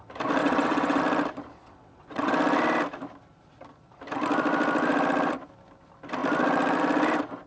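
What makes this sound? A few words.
sewing machine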